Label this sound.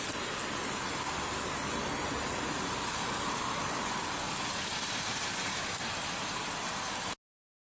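traffic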